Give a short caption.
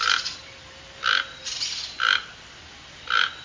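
Toco toucan calling.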